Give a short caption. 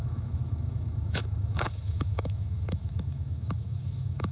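Low, steady throbbing rumble of distant heavy diesel engines.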